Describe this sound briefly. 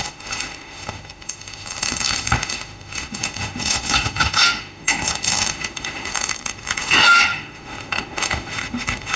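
Crisp baked warqa pastry crust of a chicken bastilla crackling and tearing as a knife cuts through it and a slice is lifted out.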